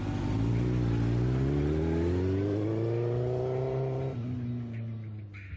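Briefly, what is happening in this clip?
Car engine accelerating.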